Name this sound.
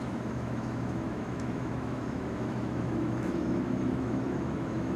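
engine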